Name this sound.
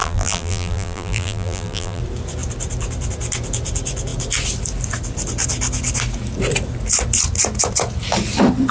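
nail file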